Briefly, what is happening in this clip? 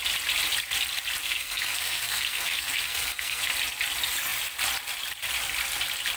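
Chicken pieces frying in hot oil in a wok, being par-fried until half cooked: a steady crackling sizzle with a few sharp pops.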